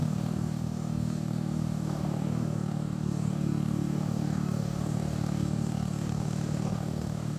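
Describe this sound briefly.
An engine running steadily.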